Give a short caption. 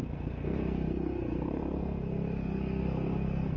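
Dirt bike engine running while riding a snowy trail, its pitch dipping and picking up again many times as the throttle is eased off and reopened.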